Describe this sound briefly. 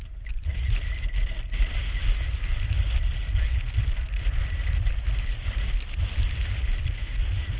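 Wind buffeting the microphone of a pole-held camera: a loud, gusting low rumble that rises and falls without a break, with a faint steady high tone above it.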